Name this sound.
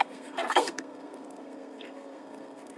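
metal parts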